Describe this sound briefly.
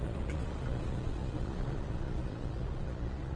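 Freight train of intermodal cars rolling past on the rails, a steady low rumble of wheels and cars that slowly fades.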